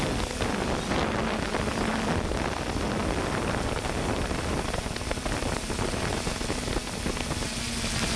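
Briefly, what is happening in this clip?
Camera drone's electric motors and propellers humming steadily, the pitch drifting slightly as it flies, under heavy wind noise on the microphone.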